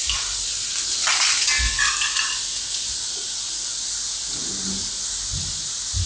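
Hot oil sizzling faintly in an iron kadai as a wire-mesh strainer of freshly fried peanuts is held and shaken above it to drain, with a few soft bumps. The sizzle eases a little about halfway through.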